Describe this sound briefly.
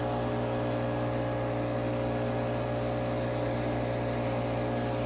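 Little Wonder Optimax walk-behind blower running steadily at full throttle, its engine and fan blasting pine needles across the ground. The pitch and loudness hold constant throughout.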